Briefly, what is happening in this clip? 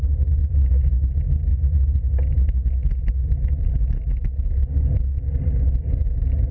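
Steady low wind and road rumble on a handlebar-mounted camera's microphone while riding a road bicycle.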